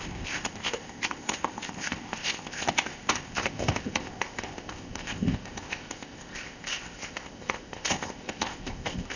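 A small child's sandalled footsteps on concrete paving: quick, irregular slaps and clicks, several a second, with a few louder knocks among them.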